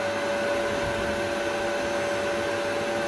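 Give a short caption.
Abrasive blast cabinet.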